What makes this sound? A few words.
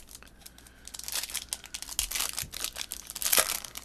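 card pack wrapper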